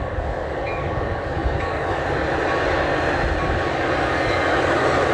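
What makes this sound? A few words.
passenger train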